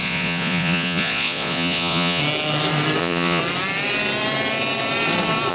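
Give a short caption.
RC model racing boat engine running at high speed, cutting in suddenly.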